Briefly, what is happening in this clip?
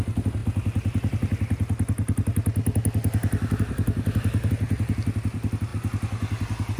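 KXD 612 Adler's 140 cc single-cylinder four-stroke engine idling steadily just after its first start, left running to warm up and draw oil through.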